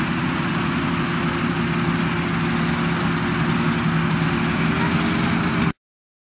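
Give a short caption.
Ford diesel truck engine idling steadily just after a tow-start, its first run after years of sitting.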